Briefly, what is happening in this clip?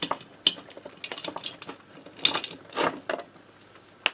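Metal hand tools clinking and clicking: a socket wrench being fitted and worked on the cylinder head nuts of a Motobécane AV89 moped engine. Irregular sharp metallic clinks.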